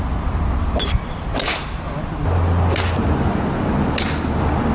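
Golf clubs striking golf balls off the tee: four crisp clicks with a brief ring, spaced unevenly, the second the loudest, over a low steady rumble.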